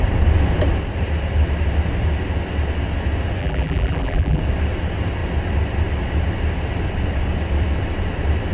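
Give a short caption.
Steady low rumble inside a Boeing 777-300ER cockpit as the airliner taxis slowly to the gate after landing, with a few faint clicks.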